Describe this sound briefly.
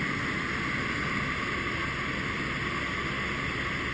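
Helicopter in flight heard from inside the cockpit: a steady, unbroken drone of engine and rotor noise.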